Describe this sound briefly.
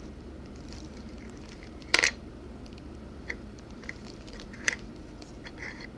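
Plastic model kit parts being handled and set down on a wooden table: a string of sharp clicks and taps.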